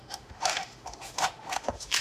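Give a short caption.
Hands handling an EPP foam flying wing and the steel straight pins pulled from it: a run of irregular small clicks and light metallic clinks of pins on a cutting mat, with foam rubbing as the wing is turned over and pressed.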